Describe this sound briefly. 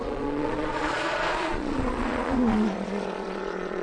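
Lamborghini Gallardo's naturally aspirated V10 through IPE headers, decat pipes and a Capristo back box: it falls from a rev to a steady idle.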